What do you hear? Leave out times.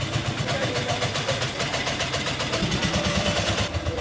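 A small engine running with a rapid, even beat.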